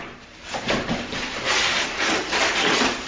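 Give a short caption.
Cardboard shipping box being opened by hand: the packing tape slit along the seam and the flaps pulled apart, a series of irregular scrapes, rips and rustles of cardboard.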